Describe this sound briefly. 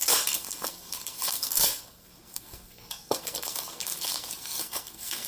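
Tightly taped package being torn and crinkled open by hand: dense crackling and clicking.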